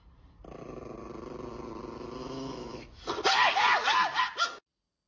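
A Chihuahua growls steadily for about two and a half seconds, then a louder burst of snarling and screaming follows as it lunges at the man's face. The sound cuts off abruptly about a second before the end.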